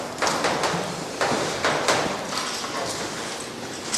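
Chalk tapping and scraping on a blackboard as formulas are written: a run of sharp, irregular knocks, about two a second.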